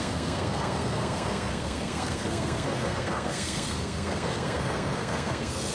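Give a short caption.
Freight train of tank cars and covered hopper cars rolling past at close range: a loud, steady rumble of steel wheels on rail.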